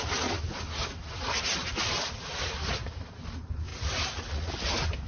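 Gear oil draining from the open gearbox drain hole into a drain pan, a steady trickling with a couple of brief louder splashes.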